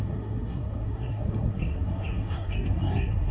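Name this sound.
dog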